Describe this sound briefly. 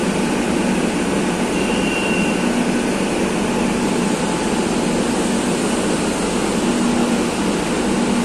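Madrid Metro series 2000 electric train beside the platform, its equipment giving a steady noise with a low hum that pulses evenly.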